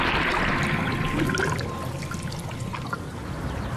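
Water splashing with a rush of bubbles, loudest in the first second, then fading to a softer trickling wash with scattered small ticks.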